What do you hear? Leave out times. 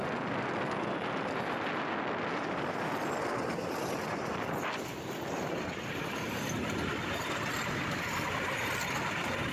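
Cambodian bamboo train (norry) running along the rails: a steady, loud rush of its small engine, wheels on the track and wind on the microphone, with a few clicks.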